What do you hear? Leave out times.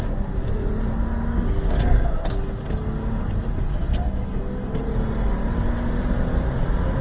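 Steady road noise of a car driving at speed: a dense low rumble of tyres and engine.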